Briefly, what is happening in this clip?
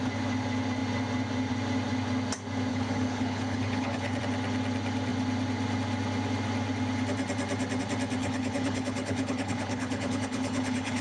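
Milling machine running steadily as its 60-degree dovetail cutter cuts the bedway of a model lathe bed, the table feeding the work past the cutter.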